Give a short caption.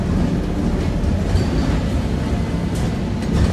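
Cabin noise inside a moving Scania OmniCity single-deck bus: the diesel engine's steady low hum under road rumble, with light rattles from the bodywork and fittings.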